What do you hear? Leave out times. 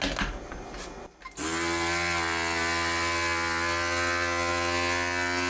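A few light clicks.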